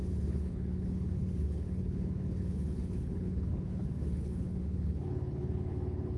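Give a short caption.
Jet boat's engine running steadily at speed, with the rush of water and wind around the hull.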